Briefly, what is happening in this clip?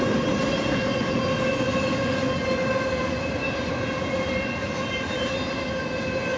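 Loaded double-stack intermodal well cars of a BNSF freight train rolling past: a steady rumble and rattle of steel wheels on rail. Over it sits a steady ringing tone with its overtones, held the whole time.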